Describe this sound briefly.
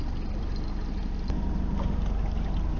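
Boat outboard motor running steadily at trolling speed, a low even drone.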